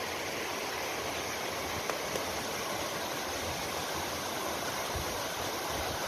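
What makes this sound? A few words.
stream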